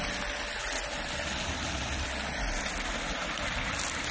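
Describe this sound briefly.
Water pouring out of a storm drain pipe into a drainage basin, a steady rushing flow.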